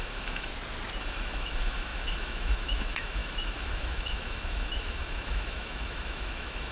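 Outdoor ambience: a steady low rumble, with a faint high chirp repeated about twice a second through the middle and one sharp click about three seconds in.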